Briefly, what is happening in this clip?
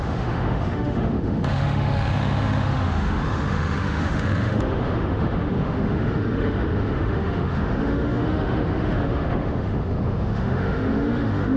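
Side-by-side (SSV) engine running under load on an off-road trail. The engine note rises and falls repeatedly with the throttle.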